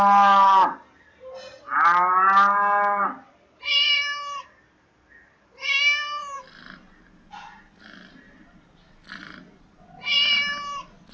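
A cow moos twice in long, low calls. Then a cat meows several times in short calls that rise and fall. A duck's harsh quacking begins right at the end.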